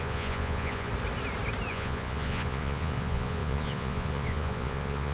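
Honey bees from a swarm buzzing in flight around an open hive box after being stirred into the air: a steady low hum, with a few short high chirps over it.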